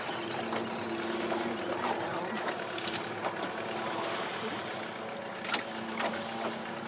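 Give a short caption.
Small boat's motor running at low speed, a steady low drone, with wind and water noise.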